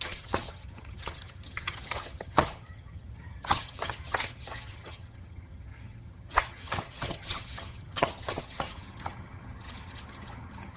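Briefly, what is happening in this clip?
A cat grappling with a stuffed fabric toy on a wooden floor: faint, irregular rustling and scratchy clicks from its paws and claws on the fabric and floor.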